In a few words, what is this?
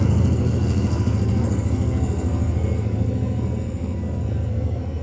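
diesel locomotive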